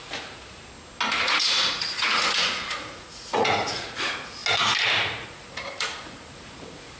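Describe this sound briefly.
Steel framing square and long steel rule handled on a wooden propeller blank: a couple of light clacks as they are set down.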